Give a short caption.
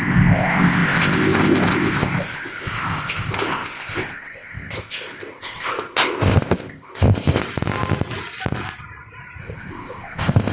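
Stick welder's arc crackling and sizzling as steel scrollwork is welded onto a gate frame.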